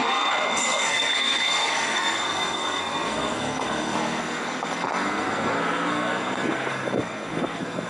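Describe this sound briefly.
Outdoor street ambience of indistinct voices over a steady hum.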